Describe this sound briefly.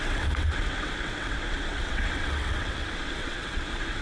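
Whitewater rapids rushing around a kayak as it runs down the river, with scattered low thumps and splashes against the boat.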